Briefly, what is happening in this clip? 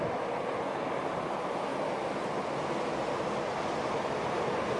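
F-15 Eagle fighter jet's twin turbofan engines at takeoff power through the takeoff roll and lift-off: a loud, steady jet roar.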